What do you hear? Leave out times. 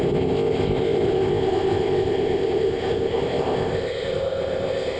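Race motorcycle engine held at high revs, heard from the bike itself over wind rush.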